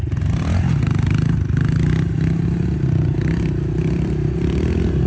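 Small dirt bike's engine running at a fairly steady pitch as it is ridden, with some rattle from the bike.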